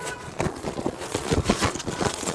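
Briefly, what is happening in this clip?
Clear plastic covers on boxed sarees crinkling and rustling as the boxes are handled and laid out, in a stream of irregular crackles.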